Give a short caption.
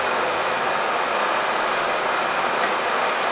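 Steady background noise from an oven running its self-cleaning cycle.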